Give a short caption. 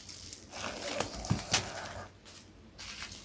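Small plastic rubbish bags crinkling and rustling as they are loaded and packed into the hopper of a model rubbish truck. Irregular rustles come with scattered sharp clicks and knocks.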